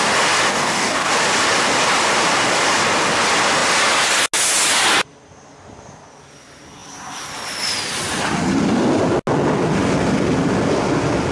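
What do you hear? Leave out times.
Jet engines of F/A-18 Super Hornet fighters on an aircraft carrier's flight deck: a loud, steady roar of engines at high power, broken by several sudden cuts.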